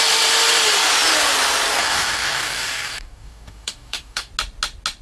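Corded handheld electric power tool running loudly with a steady whine while cutting a small piece of wood; the whine stops about a second in, and the noise fades for two seconds before cutting off. Then comes a quick run of about seven light knocks as a wooden strip is worked into place on the frame.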